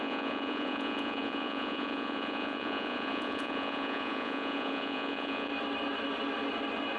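Model train running on its layout track: a steady hum with a whine from the locomotive's electric motor and the cars' wheels rolling on the rails.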